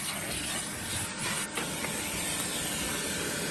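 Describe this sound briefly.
1969 Electrolux Model 1205 vacuum cleaner running, its crevice tool scraping and rubbing across car carpet. The suction hiss rises and falls irregularly as the nozzle is pushed along and pressed into the carpet.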